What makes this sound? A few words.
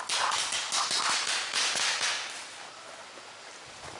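paintball gun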